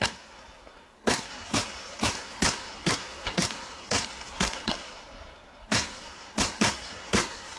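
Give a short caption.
Daytime aerial fireworks.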